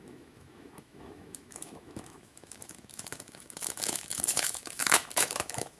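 Foil wrapper of a Magic: The Gathering Ikoria booster pack crinkling and tearing as it is ripped open by hand, loud crackling from about three and a half seconds in. Before that, faint rustling of cards being handled.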